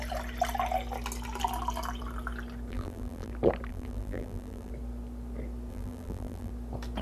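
Water poured from a bottle into a glass for a couple of seconds, then a short knock of the glass and quiet drinking, over a steady low hum.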